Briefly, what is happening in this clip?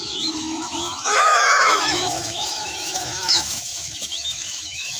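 A herd of boar-type pigs calling and squealing.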